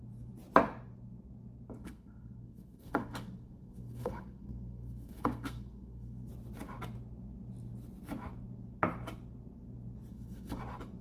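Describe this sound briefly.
Chef's knife slicing a tomato into rounds on a cutting board.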